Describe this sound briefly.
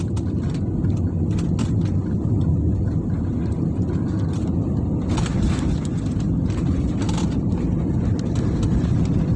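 Cabin noise of an Airbus A320-family airliner landing, heard inside at the window: a steady engine and airflow rumble.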